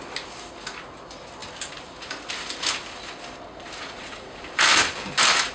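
Dry broomcorn straw rustling and crackling as bundles are worked by hand for broom making, with two louder, brief swishes about five seconds in.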